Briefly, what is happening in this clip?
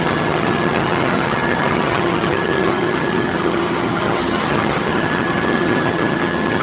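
Narrow-web flexographic label press running: a loud, steady mechanical drone and hiss with several steady whining tones over a low rumble.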